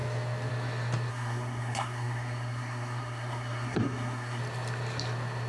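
A few light clicks and one sharper knock about three and a half seconds in, from small objects such as hair product containers being handled and set down, over a steady low hum.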